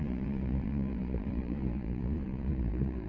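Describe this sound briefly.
Diesel engine of a Volvo ECR88D compact excavator idling steadily with a constant low hum, with wind buffeting the microphone in irregular gusts.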